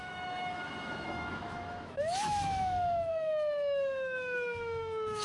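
Police siren holding one steady pitch, then about one and a half seconds in jumping up sharply and louder and sliding slowly down over about three seconds, before snapping back to the steady pitch near the end with a brief rush of noise.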